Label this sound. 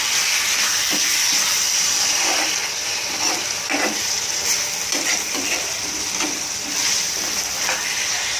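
frying food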